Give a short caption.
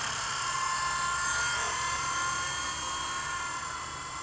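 WLtoys V912 RC helicopter's electric motor and rotor whining in flight, its pitch wavering slightly with throttle.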